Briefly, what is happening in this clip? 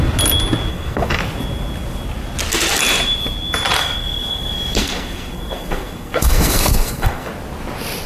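Scattered clicks, clinks and knocks of objects being handled and set down in a small room.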